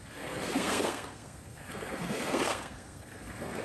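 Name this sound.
waves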